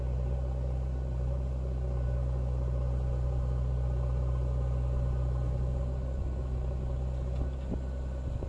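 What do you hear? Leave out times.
Diesel engine of a JCB 3DX backhoe loader running at a steady speed, a loud, even low hum.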